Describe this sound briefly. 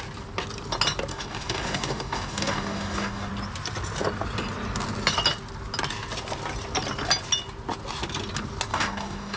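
Aluminium cans and plastic and glass bottles clinking as they are handled and pushed one after another into a TOMRA reverse vending machine.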